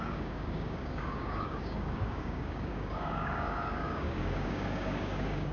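Silver gulls calling, three calls in all: a short one at the start, another about a second in, and the longest about three seconds in. Underneath is a steady low rumble of city background noise.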